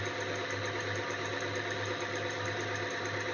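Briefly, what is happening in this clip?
Common-rail diesel injector test bench running.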